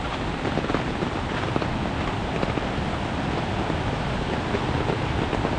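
Heavy rain falling steadily as a dense rushing hiss, with scattered drops tapping close by.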